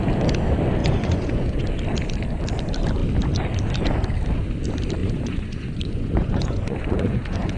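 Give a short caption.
Wind buffeting the action camera's microphone on a fast bicycle descent, a heavy steady rumble, with many small clicks and rattles from the bike running over wet, rough gravel.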